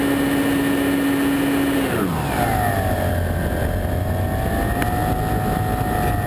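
Engine and propeller of a radio-controlled scale de Havilland Tiger Moth, heard from on board in flight, running at a steady pitch, then throttled back about one and a half seconds in: the pitch falls and it settles into a lower, steady run, with air rushing past.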